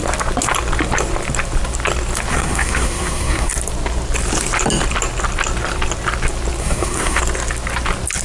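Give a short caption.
Close-miked eating: biting and crunching through the shell of raw crab marinated in spicy sauce (yangnyeom-gejang), with chewing between bites.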